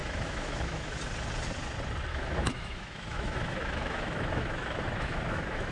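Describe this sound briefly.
Jeep driving along a rough track: the engine runs with a steady low rumble under constant road noise.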